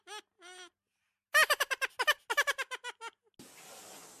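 High-pitched giggling laughter in quick repeated pulses, a short run at the start and a longer, louder run in the middle. About three and a half seconds in it gives way to a steady hiss.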